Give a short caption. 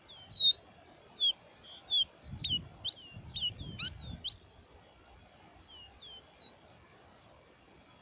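Caboclinho seedeater singing: short, clear, downward-slurred whistled notes in loose phrases.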